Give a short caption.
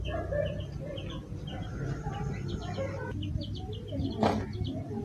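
Baby chicks peeping over and over in short, high cheeps.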